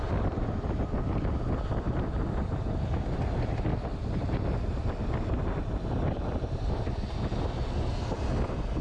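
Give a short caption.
Wind rushing over the microphone while riding an electric bike, with the faint whine of the bike's electric motor rising slowly in pitch as it gathers speed.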